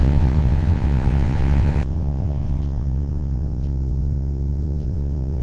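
In-car road noise from a car driving on a highway: a low rumble of tyres on pavement with engine drone. About one and a half seconds in it changes abruptly to a quieter, steadier low hum, which cuts off shortly before the end.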